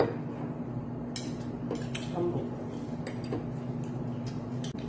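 Metal tongs and kitchen scissors clinking and scraping against a shallow metal serving pan, a handful of separate clinks spread out, over a steady low background hum.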